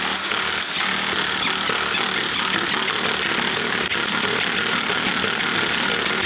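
Cordless impact driver hammering continuously, a rapid rattle of impacts, as it runs down the bolts of a beadlock ring. The bolts are being snugged up around the pattern before final torquing.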